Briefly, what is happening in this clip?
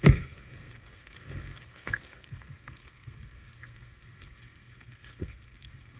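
Pomeranian puppy eating kibble from a plastic bowl: faint, irregular chewing and crunching clicks.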